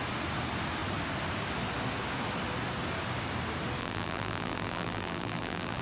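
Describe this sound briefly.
Steady rush of river water over a weir and shallow stony rapids.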